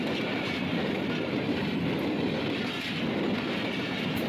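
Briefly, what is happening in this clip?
A long passenger train running past close by at speed: a steady rumble of coaches on the rails, with the rapid clickety-clack of wheels over the rail joints.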